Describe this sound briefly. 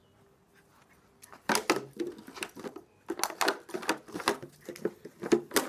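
A Jack Russell terrier puppy biting and shoving an empty plastic water bottle.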